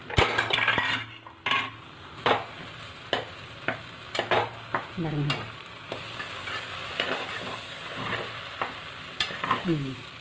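Noodles and vegetables being stir-fried in a hot pan: a steady sizzle, with the spatula scraping and knocking against the pan roughly once a second as the sauce is mixed through.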